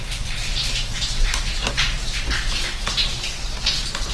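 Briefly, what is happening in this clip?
Scattered light clicks and knocks of the air rifle's metal action and a screwdriver against the wooden stock and table, as the front stock screws are being fitted. Under them runs a steady hiss with a low hum.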